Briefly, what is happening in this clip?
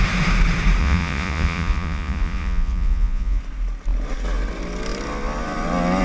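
Dirt bike engine riding a rough trail, its revs climbing and falling back again and again as the throttle is worked, with heavy wind rumble on the microphone.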